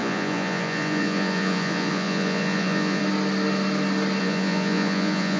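Electric drive motor of an Auto Hoop retractable basketball backboard humming steadily as it folds the backboard up into its wall cabinet.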